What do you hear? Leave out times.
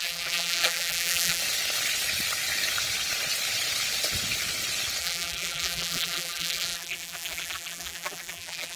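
Hilsa fish head and tail pieces frying in hot mustard oil in a kadai.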